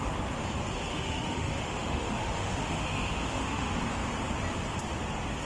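Steady outdoor background noise: a low, even rumble with a hiss over it, without a distinct bird call.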